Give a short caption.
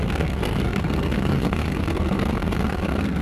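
Ariane 5 rocket's Vulcain main engine and two solid rocket boosters at liftoff and climb-out.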